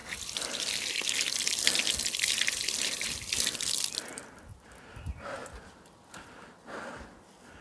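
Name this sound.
water tap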